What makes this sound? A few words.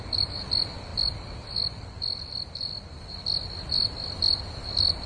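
cricket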